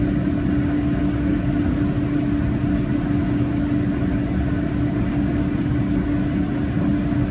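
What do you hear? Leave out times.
Steady background hum: one constant low tone over a faint even rumble, unchanging throughout, with no distinct events.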